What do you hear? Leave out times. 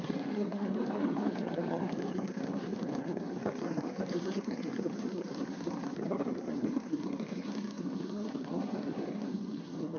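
Mahindra 585 Yuvo tractor's diesel engine running steadily under load while pulling a land leveller and cultivator.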